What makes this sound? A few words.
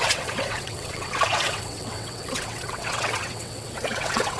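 water splashing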